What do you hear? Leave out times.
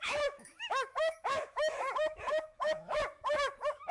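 Hunting dogs barking at wild boar through a fence.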